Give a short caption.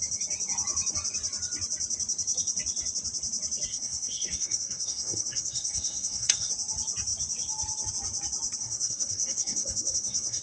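Insects shrilling: a continuous high, rapidly pulsing chirr.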